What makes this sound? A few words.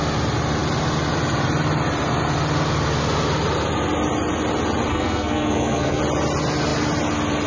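tractor engine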